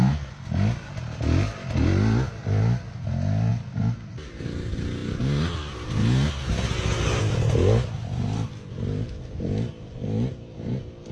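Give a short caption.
KTM motocross bike engine being revved hard.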